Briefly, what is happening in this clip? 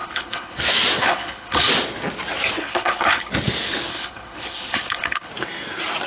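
Chipboard and paper sliding and rubbing on a craft table as they are pushed into place, with several short rasps and a few light taps.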